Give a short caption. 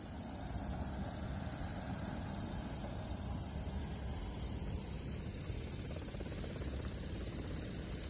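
Insects chirring in a steady, continuous high-pitched drone.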